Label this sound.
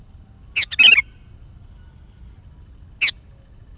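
bulbul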